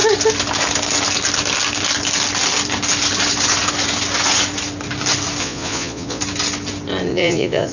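Spatula stirring thick cornmeal and pumpkin porridge in a stainless steel pot: a dense run of quick scrapes and clicks that thins out after about five seconds.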